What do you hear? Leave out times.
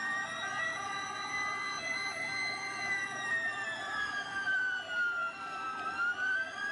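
Several ambulance sirens sounding at once.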